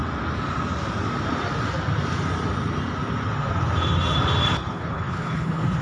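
Steady rumble of vehicle noise with a faint high tone over it; it dips briefly about four and a half seconds in.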